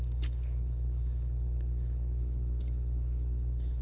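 Steady low electrical hum, with a few faint computer-mouse clicks scattered through it.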